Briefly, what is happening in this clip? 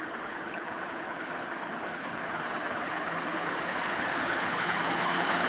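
Scania R620 truck's V8 diesel running as it approaches and drives past close by.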